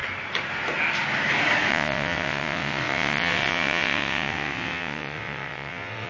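Steady background noise, a continuous low rumble and hiss with no distinct events, cut off for a moment near the end.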